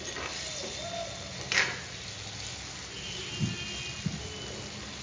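Pabda fish frying in oil in a pan: a steady sizzling hiss, with a brief spatula clatter about two seconds in.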